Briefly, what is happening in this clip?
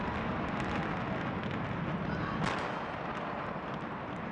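Large stadium being demolished by explosive implosion: a continuous heavy rumble of the structure collapsing, broken by sharp cracks of charges and breaking members.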